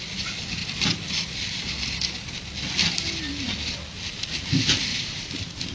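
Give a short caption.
A disposable plastic plate being turned by hand on a wooden table: scattered scrapes and taps of plastic against wood and fingers.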